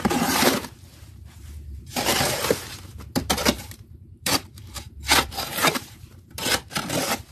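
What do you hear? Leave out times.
A hoe chopping and scraping through sand-and-cement mortar mix in a steel wheelbarrow, with the blade grating against the metal pan.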